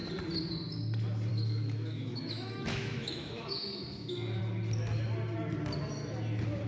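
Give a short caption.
Basketball game on a wooden gym floor: sneakers squeaking, a ball bouncing, and players' voices echoing in a large hall. A low hum comes and goes.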